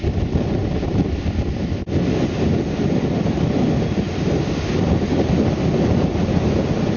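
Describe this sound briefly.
Rough sea surf breaking on a sandy beach, with wind buffeting the microphone.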